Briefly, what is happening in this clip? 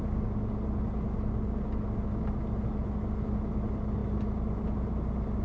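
HGV lorry's diesel engine running at low speed, heard from inside the cab as a steady low rumble with an even hum.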